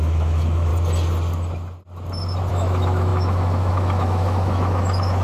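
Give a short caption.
Bulldozer's heavy diesel engine running steadily under load, with a deep, even note.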